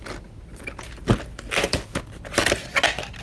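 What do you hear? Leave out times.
Plastic clamshell VHS case being handled and opened: scattered light clicks and rustles.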